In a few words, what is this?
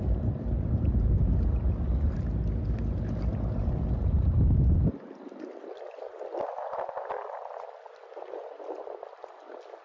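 wind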